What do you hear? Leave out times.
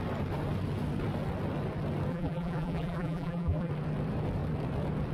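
Motorcycle engine running steadily at road speed.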